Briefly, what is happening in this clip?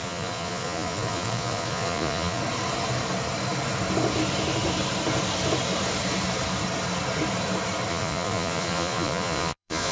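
Double-headed steam locomotives, a black engine leading LNER A4 Pacific 60007 Sir Nigel Gresley, working slowly past with a steady rumble of running gear and steam.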